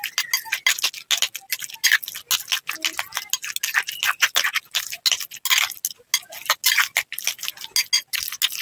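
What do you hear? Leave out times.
A hand mashing and mixing a potato, egg and chopped vegetable filling in a glass bowl: a long run of irregular sharp clicks and taps as fingers and a bangle knock against the glass.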